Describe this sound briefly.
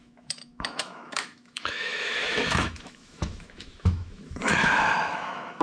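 Milwaukee cordless drill/driver running in several short bursts on the screws of a furnace's plastic condensate trap, amid repeated knocks and clunks of the trap and tool against the sheet-metal cabinet.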